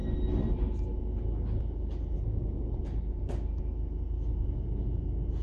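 Southeastern electric multiple-unit train at the platform, a steady low rumble with a high steady tone that stops about half a second in and a few sharp clicks.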